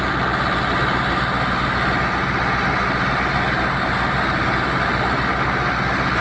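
Fiat 640 tractor's four-cylinder diesel engine running steadily with an even low beat, under a dense, continuous whirring clatter of the wheat thresher it drives.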